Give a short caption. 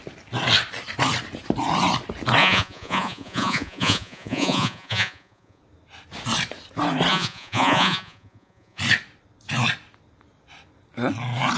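Small shaggy dog growling and barking in excited play, a rapid string of short growls and barks with a few brief pauses.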